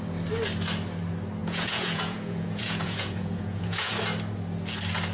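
Trampoline springs and mat clinking and clattering in short irregular bursts as a dancer bounces on it, over a steady low drone.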